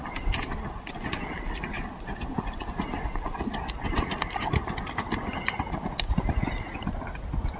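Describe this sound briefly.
Horse's hoofbeats as it gallops on a soft dirt arena.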